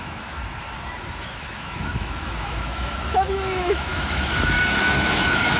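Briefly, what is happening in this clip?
An Airbus A380's four Rolls-Royce Trent 900 jet engines as the airliner passes low overhead on final approach.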